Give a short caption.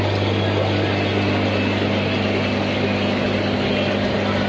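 Steady mains-powered hum of aquarium water and air pumps, with water pouring and splashing into the tanks.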